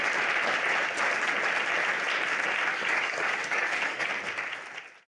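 Audience applauding, a dense patter of many hands clapping that fades out and stops about five seconds in.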